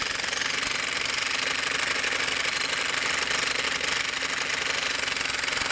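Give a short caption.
Handheld jackhammer chiselling very hard concrete on a rebar-studded bridge column, a loud steady rattle.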